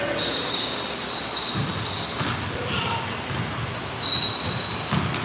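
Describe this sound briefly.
Basketball bouncing on a hardwood gym floor during a pickup game, repeated thuds, with sneakers squeaking in short high-pitched chirps and voices in the background.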